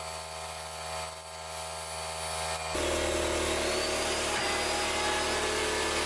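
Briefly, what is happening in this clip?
Black & Decker plunge router running as it cuts a circular groove into the hardwood cabinet top. Its motor whine sags in pitch and recovers as the bit loads up in the wood, and it winds down and back up several times.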